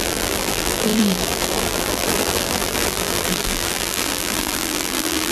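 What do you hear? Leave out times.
Steady rain falling, an even hiss throughout.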